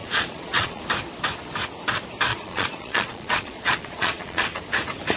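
A knife blade scraping singed bristles and burnt skin off a dead hog's hide, in short rasping strokes about three a second.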